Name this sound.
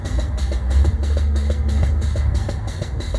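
grease pump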